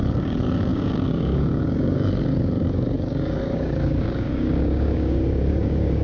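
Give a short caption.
ATV engine running under way, heard from on board, its note rising and falling with the throttle, with wind rumbling on the microphone at times.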